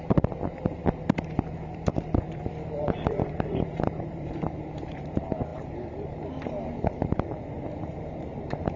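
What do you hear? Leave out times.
A steady vehicle engine hum under indistinct voices.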